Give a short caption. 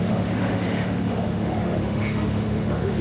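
A vehicle engine idling with a steady low hum, under scattered voices of people.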